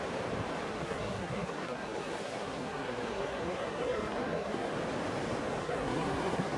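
Ocean surf: waves breaking and washing in a steady, dense rush of water noise, swelling slightly louder near the end.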